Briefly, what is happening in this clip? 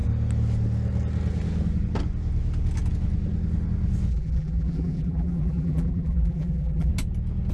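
1992 Honda Prelude's H23A1 four-cylinder engine idling.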